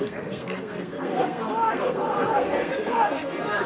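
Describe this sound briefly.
Several people talking close by at once, overlapping chatter among spectators at a football match.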